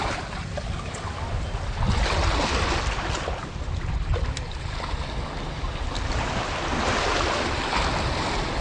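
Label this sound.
waves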